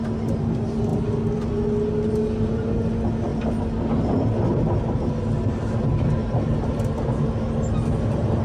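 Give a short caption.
Kawasaki C151 metro train heard from on board, its wheels rumbling along the track while the traction motor whine rises slowly in pitch as it gathers speed after leaving the station.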